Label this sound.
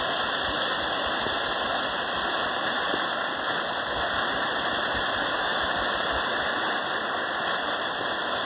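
waterfall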